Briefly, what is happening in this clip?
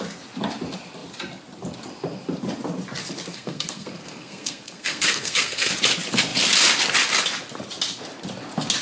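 Six-week-old Vizsla puppies playing on a hardwood floor: claws clicking and scrabbling, with knocks and scuffles that come in several loud clusters.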